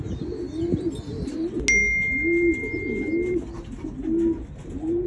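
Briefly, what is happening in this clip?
Pigeons cooing.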